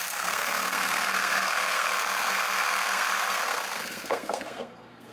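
HO-scale live steam tank locomotive running on compressed air: a steady hiss of air driving and exhausting through its cylinders, falling away about four and a half seconds in.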